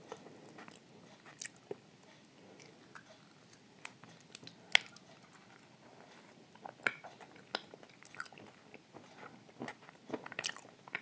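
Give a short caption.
Close-miked eating of a creamy dessert: soft chewing and wet mouth clicks, with the occasional click of a metal spoon in a glass.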